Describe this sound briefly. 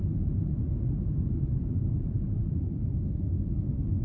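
Steady low cabin rumble of a Boeing 767-300ER descending on approach to land with its flaps extended, heard inside the cabin from a seat over the wing.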